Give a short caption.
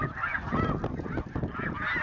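A flock of snow geese calling: many short, overlapping high yelps in a continuous chorus, with wind buffeting the microphone underneath.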